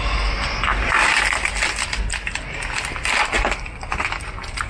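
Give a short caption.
Footsteps crunching over broken glass and debris on a bus floor: irregular crunches and crackles.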